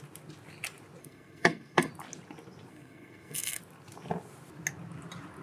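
Crisp lettuce and cabbage leaves crunching and rustling as they are handled, with a few sharp clicks from wooden chopsticks, the loudest two about one and a half seconds in, and a short rustle near the middle.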